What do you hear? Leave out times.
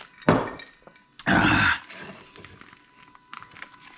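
Things being handled on a kitchen counter: a few knocks and thunks.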